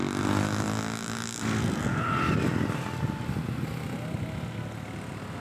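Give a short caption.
Motor vehicle engine passing close by.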